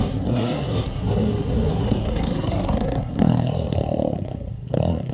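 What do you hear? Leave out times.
Enduro dirt bike engines revving hard on a steep forest hill climb.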